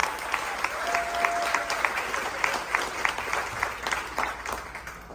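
Audience applauding, with single claps standing out, dying away near the end.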